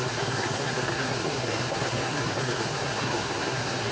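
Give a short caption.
Milling machine cutting a slot into a metal angle block with a small slot drill: the spindle motor hums steadily under the chattering of the cutter in the metal, with a few sharp chip ticks.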